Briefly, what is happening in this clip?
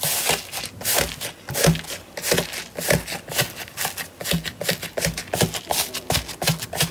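Hands squeezing and kneading slime, with wet crackling and popping as air bubbles burst.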